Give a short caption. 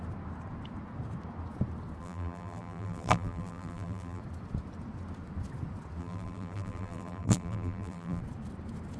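Hands handling crochet work and stuffing fiberfill into it, giving faint rustling and scattered small clicks and taps.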